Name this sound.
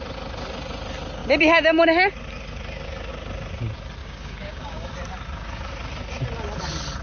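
speech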